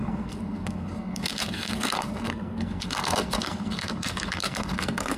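Wax-paper wrapper of a 1986 Fleer baseball card pack crinkling and tearing as the pack is opened, in two bursts of quick crackling: one about one and a half seconds in, a longer one from about three seconds in.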